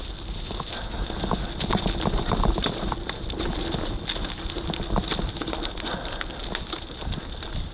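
Mountain bike rolling over a rough, stony trail: irregular clicks, knocks and rattles of the bike and tyres on rocks, with a harder run of knocks about two to two and a half seconds in, over a low rumble.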